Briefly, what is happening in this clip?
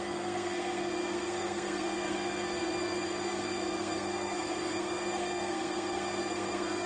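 Benchtop metal lathe starting up.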